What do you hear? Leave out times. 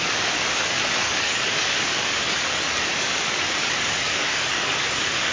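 Waterfall.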